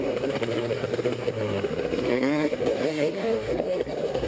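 Gas dirt bike engines running close by, revving up and down several times around the middle as the bikes fight for grip in a muddy rut.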